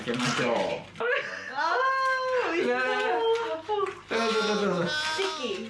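A person's voice making long, drawn-out sounds rather than words, the pitch held on notes and sliding up and down.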